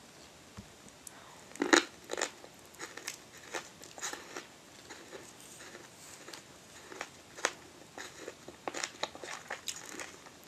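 A person biting into and chewing a grilled, charred wild onion leek: a crunchy bite about one and a half seconds in, then irregular chewing clicks.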